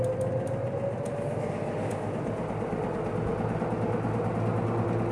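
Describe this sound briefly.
LG front-loading washing machine drum turning, its seal squealing.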